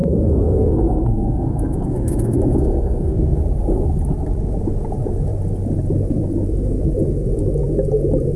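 Water churning and air bubbling around a helicopter underwater escape trainer cabin as it floods and capsizes, heard through an underwater camera: a steady, muffled low rumble.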